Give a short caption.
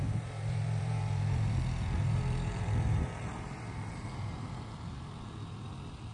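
Small single-cylinder-class riding lawn tractor engine running steadily as the tractor drives down a trailer ramp with a loaded front-end loader bucket.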